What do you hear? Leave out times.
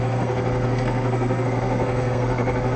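Steady low hum of room tone, even throughout, with a few faint clicks.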